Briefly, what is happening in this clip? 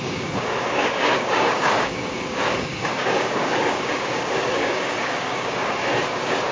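Pet grooming blower running steadily as its air nozzle blows out a rabbit's Angora wool, a constant rush of air with a faint whistle.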